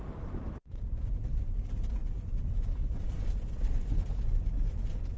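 Hymer motorhome on the move: steady low engine and road rumble inside the cab. It breaks off for an instant less than a second in.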